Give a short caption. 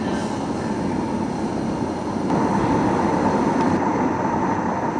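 Gauge 1 live-steam model of an Adams Radial tank locomotive running: a steady hissing rush with a steady high tone through it, changing abruptly a few times at edits.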